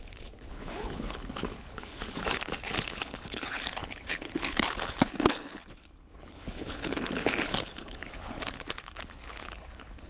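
Rustling and crinkling of a fabric backpack and plastic-packaged soft fishing lures being rummaged through by hand, with scattered light clicks and knocks of plastic tackle boxes.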